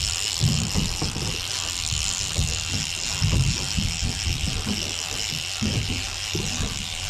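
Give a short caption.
Wind buffeting the microphone in uneven gusts over open sea, with a steady high hiss throughout.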